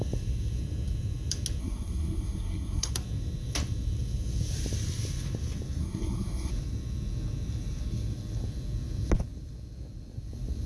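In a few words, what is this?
room noise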